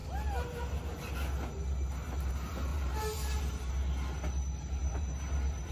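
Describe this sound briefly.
CSX diesel freight train passing close by.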